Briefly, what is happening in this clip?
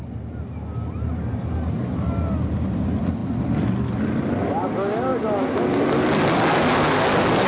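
A pack of sprint car engines revving on a dirt oval.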